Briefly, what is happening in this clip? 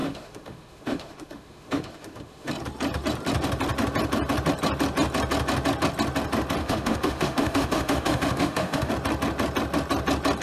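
Computerised embroidery machine starting a stitch-out: a few separate slow clicks as it begins.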